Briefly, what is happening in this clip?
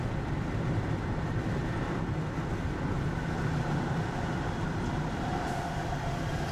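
Steady road noise inside a car cruising at highway speed: a low rumble of tyres on pavement and the engine.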